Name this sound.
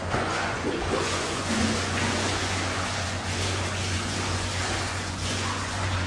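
water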